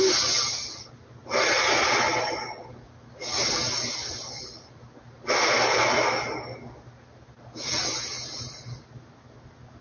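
A woman's deep, active breaths in and out through the nose, about one every two seconds, alternating softer and louder, as she presses each exhale out from the diaphragm.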